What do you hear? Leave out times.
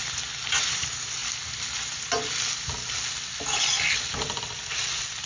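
Diced precooked chicken sizzling in oil in a stainless steel skillet as it is reheated.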